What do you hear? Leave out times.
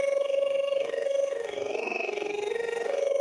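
Harmonium holding sustained reed notes that shift from one chord to the next.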